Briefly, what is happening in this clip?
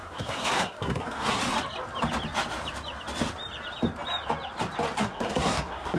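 Young chicks peeping in quick, short, high chirps inside a wire-mesh brooder cage, over a few scattered knocks and rattles of the mesh door as a cat paws at it.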